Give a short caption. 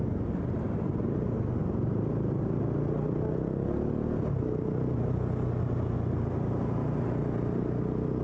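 Motorcycle engine running steadily under way, heard from onboard the bike.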